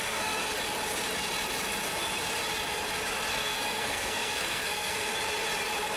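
Empty steel coal hopper cars of a freight train rolling past: a steady, loud rumble of wheels on rail, with high steady squealing tones from the wheels over it.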